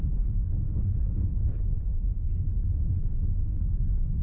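Steady low rumble of engine and tyres inside the cabin of a Toyota HiAce minibus on the move.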